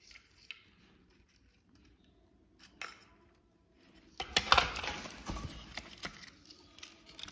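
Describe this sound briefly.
Hard plastic parts of a toy RC tractor being handled and pulled apart.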